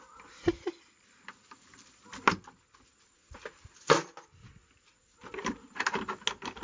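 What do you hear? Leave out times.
Keys jangling and a padlock clinking against a metal door hasp as it is unlocked.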